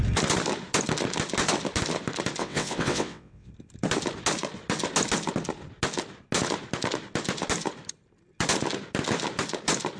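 Several rifles firing at once on a range: rapid, overlapping sharp shots in clusters, broken by brief pauses.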